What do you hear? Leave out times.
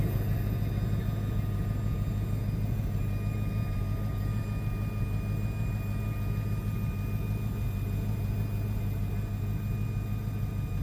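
Garden-scale model diesel locomotive running along its track.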